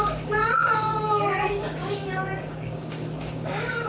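A young child's high-pitched voice calling out in drawn-out, unclear sounds, louder in the first two seconds and then fainter, over a steady low hum.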